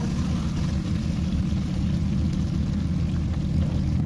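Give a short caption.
Chicken legs sizzling as they fry in hot oil in a pan, over a steady low rumble.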